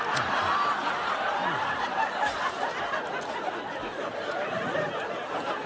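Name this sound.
audience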